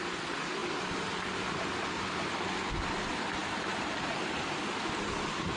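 Waterfall with a steady, even rush of falling water, and a couple of faint low bumps.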